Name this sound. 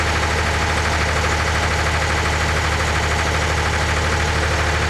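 diesel engine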